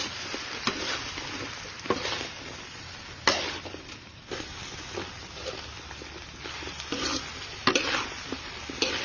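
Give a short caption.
Prawns and green vegetable stems sizzling as they are stir-fried in a wok, with frequent sharp clacks and scrapes as the food is tossed and stirred.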